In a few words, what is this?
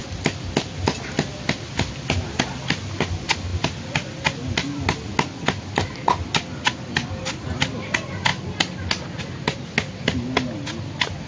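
knife chopping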